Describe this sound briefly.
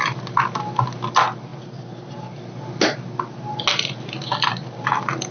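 Dyed gym chalk blocks crunched and crumbled by hand, one pressed and broken against the other. Irregular sharp crunches and snaps come in clusters, with softer crumbling between them.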